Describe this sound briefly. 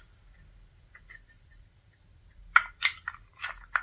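Hands handling a cardboard toy box and its clear plastic tray: paper sliding and rustling.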